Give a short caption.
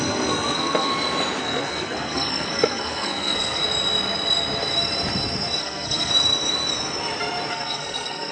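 Freight train rolling slowly during shunting.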